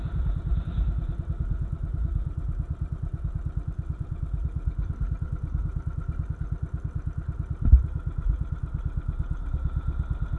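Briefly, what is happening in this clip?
Royal Enfield Bullet 500's single-cylinder engine running at low revs with its steady pulse while the bike slows and waits in traffic.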